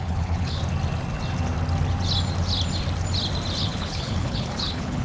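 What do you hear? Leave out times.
Water running steadily in a garden fountain, with small birds chirping many times in short high notes.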